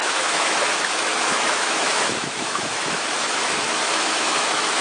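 Loud, steady rush of flowing water, with a short dip in level about two and a half seconds in.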